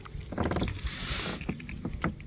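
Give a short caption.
Sharp clicks and knocks from a plastic fishing kayak as it moves through lily pads and reeds.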